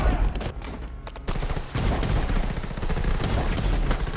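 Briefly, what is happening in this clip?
Movie gunfight sound: heavy gunfire with shotgun blasts, shots coming in quick overlapping volleys.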